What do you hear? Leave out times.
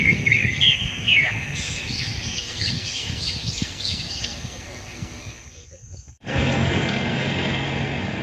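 Many small birds chirping and singing in quick rising notes over a steady high-pitched whine.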